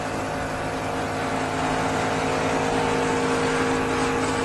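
A steady low hum made of several even tones, with faint hiss underneath, rising slightly in level over the first few seconds.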